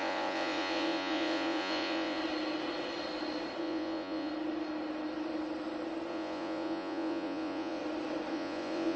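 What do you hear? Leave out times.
Airbus A310-304's General Electric CF6-80C2 turbofans running at taxi thrust: a steady jet whine with a strong humming tone.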